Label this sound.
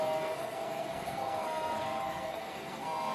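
model train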